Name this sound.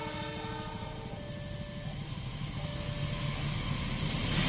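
train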